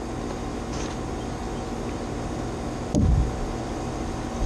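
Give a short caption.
A cardboard box being cut open and handled.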